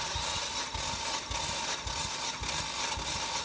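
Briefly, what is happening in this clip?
Starter motor cranking a Volvo B5244S 2.4-litre inline five-cylinder engine with the spark plugs out, for a compression test on cylinder one.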